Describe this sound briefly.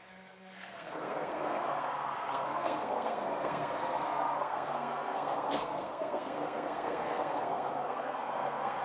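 Corded immersion blender puréeing pumpkin soup in a stainless steel pot: the motor whines up to speed.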